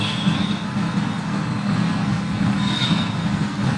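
Steady background hum with an even hiss, with no speech.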